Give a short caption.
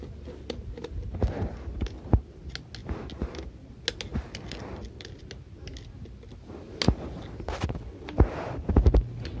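A screwdriver working the screws out of a gas water heater's brass water valve, with irregular small clicks, scrapes and a few sharper knocks as the metal parts are handled and the valve is taken apart.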